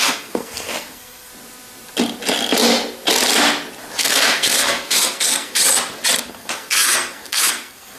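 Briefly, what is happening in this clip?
Cordless drill/driver with a hex bit running in short bursts as it backs out the stock rear fender's mounting bolts.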